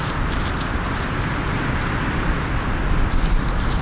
George Washington Hwy, Clayville, RI, USA - Singing tree in a windstorm
A singing tree in heavy wind. You can also hear Rhoda the puppy sniffling around, a small bell or fence from a nearby house in this otherwise very quiet nature area. It was moments before a heavy rainstorm passed through the area, very windy and you can hear some small raindrops before the deluge. Recorded with Olympus LS-10 and LOM mikroUši
Rhode Island, United States